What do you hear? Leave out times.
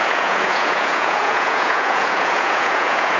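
A crowd applauding: the dense, even clatter of many hands clapping at once, holding steady.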